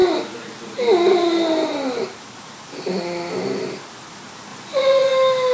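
Red and white setter whining in four long, drawn-out cries. The first two slide down in pitch, a lower, quieter one follows, and the last is held on one steady note. The dog is pining in distress because its owners have gone away.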